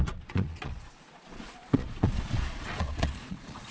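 A few sharp knocks and thumps with rustling in between: someone moving about and handling things inside a car.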